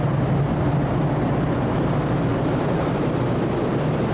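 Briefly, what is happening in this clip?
Steady low drone of the car ferry Ferry Fukuoka II's engines and machinery, heard from the open deck as a constant hum under an even rush of noise.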